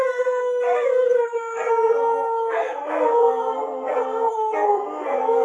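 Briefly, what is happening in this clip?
Two Siberian huskies howling together: several overlapping howls that waver and slide in pitch.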